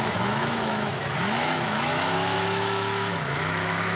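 Lifted 4x4 truck's engine revving as it drives through deep mud: pitch swings up and down a few times, then is held at high revs, with a short dip about three and a half seconds in.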